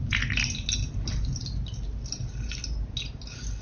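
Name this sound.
pouring liquid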